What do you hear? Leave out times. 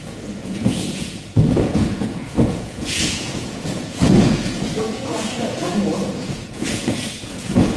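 Low talking broken by several thuds and slaps on judo tatami, as a judoka is swept to the mat and breaks her fall.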